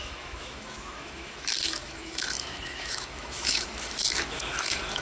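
Close-up mouth sounds of a person biting into and chewing a crisp lettuce wrap: a string of sharp, crisp crunches about every half second, beginning a little under two seconds in.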